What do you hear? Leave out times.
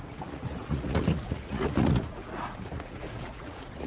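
Small waves sloshing against shoreline rocks, with wind on the microphone and a few dull knocks as the hull of a fishing kayak bumps against the rocks.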